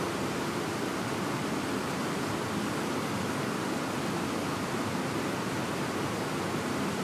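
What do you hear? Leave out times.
Fast-flowing mountain river, the Takaragawa, rushing over rocks in white-water rapids: a steady, even rush of water.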